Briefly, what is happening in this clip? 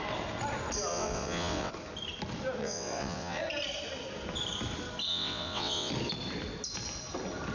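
Basketball game on a hardwood gym floor: the ball bouncing and thudding repeatedly, sneakers squeaking in short high bursts, and players calling out to each other.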